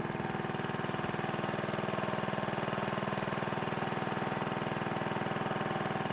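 A small boat's engine running steadily under way, a fast, even pulsing drone that holds constant.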